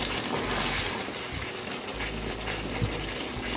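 Thick chicken masala bubbling and sizzling in a frying pan over high heat as a spoon stirs it, with a short knock about three seconds in.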